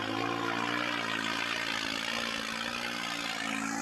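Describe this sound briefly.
New Holland 3630 tractor's diesel engine running hard under heavy load, labouring steadily as it drags a weighted pulling sled through loose soil, with a dense scraping hiss of dirt over the engine note.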